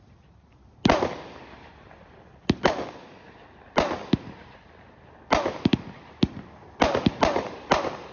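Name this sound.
fireworks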